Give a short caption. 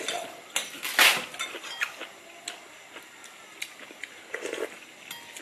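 Spoons and forks clicking and clinking against plates and bowls while eating.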